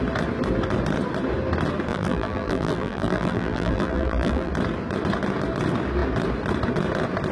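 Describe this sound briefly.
Fireworks display: a dense, unbroken barrage of rapid crackles and bangs, many shells going off close together, with heavy low rumbling beneath.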